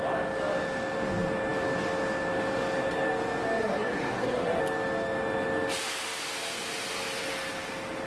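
A commuter train standing at a station platform, its machinery giving a steady hum with two held tones; about five and a half seconds in, a loud hiss starts suddenly and keeps going.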